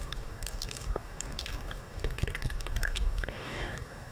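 ASMR mouth sounds: irregular lip and tongue clicks and smacks, made inside cupped hands pressed right against the microphone.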